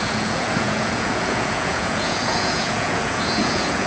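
Steady outdoor background noise, an even hiss with no distinct events, with a faint high buzz that comes and goes.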